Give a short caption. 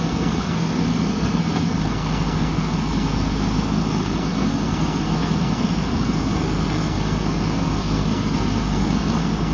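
JCB backhoe loader's diesel engine running steadily while the backhoe arm digs into the bank.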